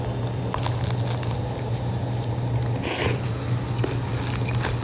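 A person chewing a bite of a toasted sub sandwich, over a steady low hum. There is a sharp click just under a second in and a short noisy burst about three seconds in.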